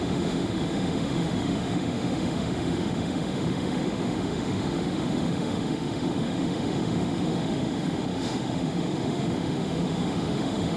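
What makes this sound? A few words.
airliner cabin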